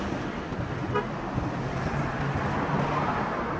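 Road traffic noise with a vehicle horn sounding briefly.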